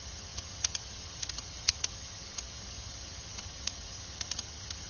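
Steady low hum and hiss of a recording carrying no live sound, broken by scattered sharp clicks; the loudest clicks come about a half and one and a half seconds in.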